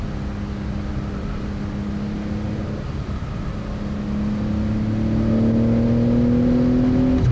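Porsche 911 (992) flat-six engine heard from inside the cabin, pulling under acceleration with its note rising steadily and getting louder. Near the end there is a click and the pitch drops suddenly, as at an upshift.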